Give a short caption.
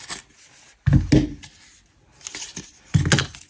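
Paper and cardboard packaging being handled and pulled apart: intermittent rustling, scraping and tearing of paper, broken by several dull knocks as box pieces are set down on a desk.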